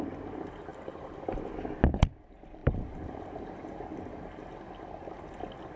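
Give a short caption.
Steady churning of water in a fish tank, heard underwater and muffled. A few sharp knocks stand out.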